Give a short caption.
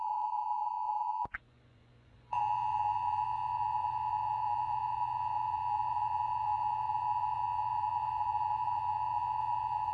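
Emergency Alert System test tones.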